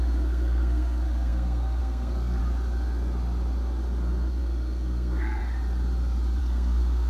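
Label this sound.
machinery hum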